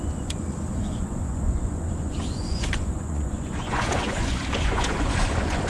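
Wind rumble on the microphone over water lapping at a bass boat's hull. About three and a half seconds in there is a burst of splashing and clicking as a hooked bass is reeled in.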